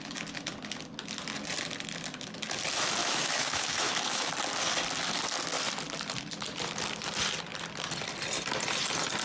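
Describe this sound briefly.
Crinkling of a plastic LEGO parts bag being opened and handled, with many small plastic LEGO bricks clattering as they are poured out and spread across a tabletop.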